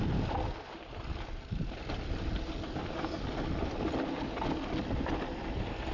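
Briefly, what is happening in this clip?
Canyon Spectral AL 6.0 full-suspension mountain bike descending a rocky, dusty trail: tyres rolling and crunching over loose rocks and gravel, with the bike rattling and clattering over the bumps.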